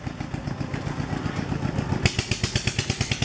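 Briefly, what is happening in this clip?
Long-tail engine on a small wooden canal boat running with a rapid, even putter.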